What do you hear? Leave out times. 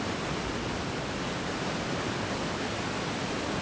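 Whitewater rapids of a rocky stream rushing steadily and loudly.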